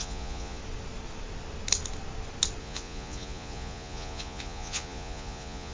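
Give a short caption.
Small plastic Kinder egg toy parts being handled and snapped together, with a few sharp plastic clicks scattered through and soft rubbing of fingers on plastic between them.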